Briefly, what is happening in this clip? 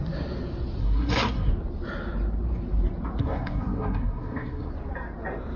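A few sharp clicks or knocks.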